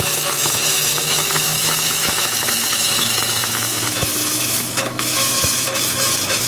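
Stick (arc) welding a repair on a broken truck rear axle housing: the electrode's arc crackles and sizzles steadily, with a short break about four and a half seconds in.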